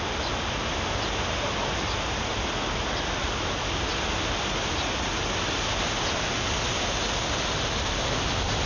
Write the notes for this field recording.
place revisited: spring Sunday early evening, (SD702, AT BP4025)